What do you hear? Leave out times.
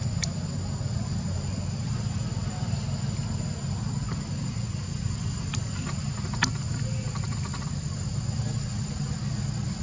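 Steady high-pitched drone of insects, with a steady low rumble beneath and a couple of faint sharp clicks.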